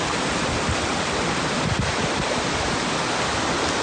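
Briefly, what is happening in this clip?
Creek water rushing over rocks and small cascades, a steady hiss. A few soft low thumps sound over it.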